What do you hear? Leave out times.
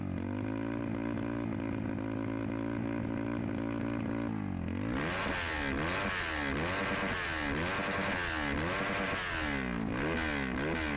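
Trail bike engines running through a Norifumi Rocket 4 competition stainless exhaust. The first bike runs at a steady idle.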